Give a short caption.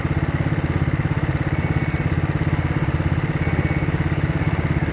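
Go-kart engine running steadily as the kart laps the track, heard from the driver's headcam.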